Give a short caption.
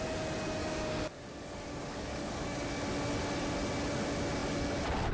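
Onboard sound of a Theory Type W FPV racing wing in fast flight: a loud rush of wind over the camera with the electric motor and propeller whining at a steady pitch.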